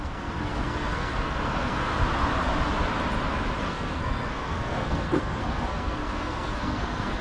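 Road traffic passing on the bridge roadway: a steady rumble of vehicles.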